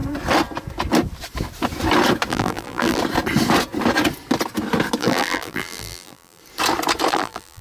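Rummaging through a clear plastic Flambeau organizer box in a drawer: the plastic box being handled and opened, small tools and tubes inside rattling and clattering in a run of sharp clicks and knocks. It goes quiet near the end.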